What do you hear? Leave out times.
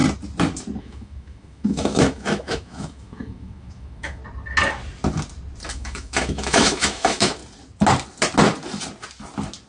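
Cardboard shipping box being opened: packing tape slit and torn and the cardboard flaps pulled open, heard as irregular scratches, rips and snaps.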